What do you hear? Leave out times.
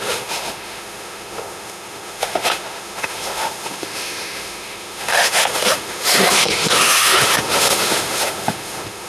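Hard plastic heater cover from a BMW E36 dashboard being handled and turned over.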